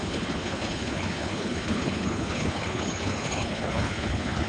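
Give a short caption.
Metre-gauge Harz narrow-gauge train heard from aboard a coach while it rolls slowly: a steady rumble of wheels on rail.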